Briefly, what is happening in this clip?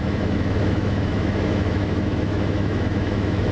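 The Tecnam P92 Echo Super's Rotax 912 four-cylinder engine and propeller running steadily in flight, heard from inside the cockpit as a constant low drone.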